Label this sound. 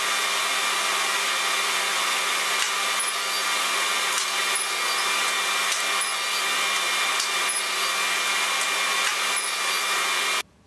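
table saw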